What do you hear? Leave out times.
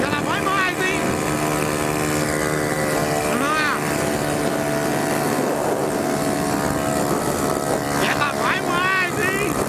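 Yamaha Factor 150's single-cylinder four-stroke engine running at steady high revs at highway speed near the bike's top speed. Short high chirps come and go over it.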